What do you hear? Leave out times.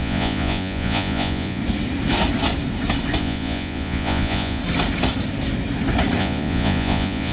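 Freight train of open-top gondola wagons rolling past close by: a steady rumble of steel wheels on rail, with repeated clicks as the wheels pass over rail joints.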